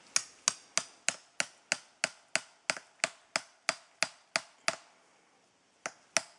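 A hammer striking a chisel to cut chaga fungus off a birch trunk: a run of about fifteen sharp blows, about three a second, each with a short metallic ring, then a pause and four more blows near the end.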